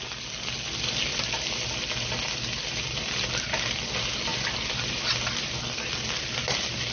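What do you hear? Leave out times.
Pulled pork and brisket sizzling under melting cheese slices on a hot flat-top griddle, a steady frying hiss. A metal spatula scrapes and clicks against the plate.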